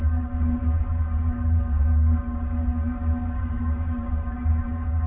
small omnis placed inside the supporting pipe of metallic fence
Lithuania, 4 March 2016, 13:55